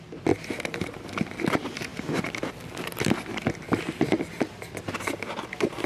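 Dense, irregular crackling and knocking from a hand-held camera being carried while walking: handling noise on the microphone, with footsteps.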